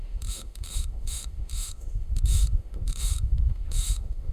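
Fishing reel ratcheting in a string of short, high-pitched bursts, about two a second and unevenly spaced.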